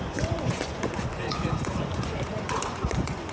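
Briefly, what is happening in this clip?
Pickleball rally.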